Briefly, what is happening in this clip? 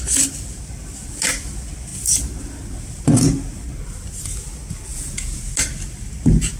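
Clear plastic bags crinkling and tearing in repeated bursts as vacuum-cleaner extension rods are pulled out of their wrapping.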